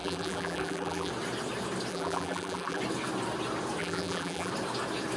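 Steady, even rushing noise that keeps the same level throughout.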